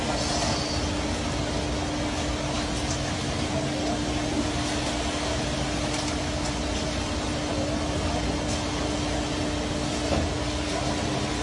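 Fishing boat's engine running with a steady hum, under the rush of churning water along the hull.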